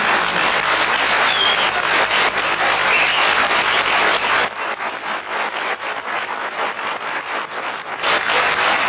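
Audience applauding, a dense patter of many hands clapping. A little under halfway through it turns quieter and duller for about three and a half seconds, then comes back full.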